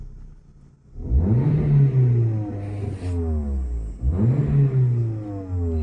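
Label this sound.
car exhaust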